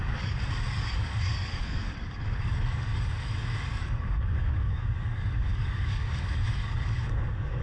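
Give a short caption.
Wind buffeting the microphone: a steady, loud low rumble.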